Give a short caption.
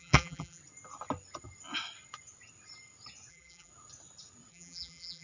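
Outdoor ambience of birds chirping over a steady, high insect drone.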